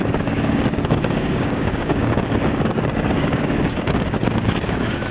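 Jet boat running at speed over choppy river water: a steady engine drone under heavy wind buffeting on the microphone and rushing water.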